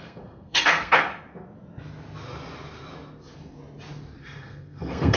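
Door or cupboard sounds: two sharp knocks a split second apart about a second in, then a heavier bang about five seconds in.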